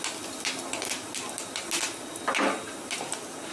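Mustard seeds popping and crackling in hot oil in a steel kadai during tempering: sharp, irregular pops, several a second, with a louder pop about two seconds in and another near the end.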